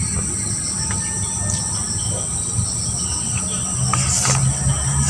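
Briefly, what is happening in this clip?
Steady high-pitched chorus of insects, with a few faint clicks and rustles.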